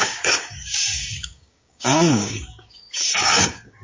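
Close-up eating sounds: a metal spoon clicking against a plate several times, with chewing and breathing between the clicks. About one and a half seconds in there is a short hummed or sighed vocal sound.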